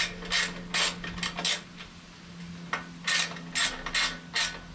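Hand ratchet clicking in short repeated swings as a bolt is run into a threaded hole to mount a catch can bracket, with a pause of about a second midway.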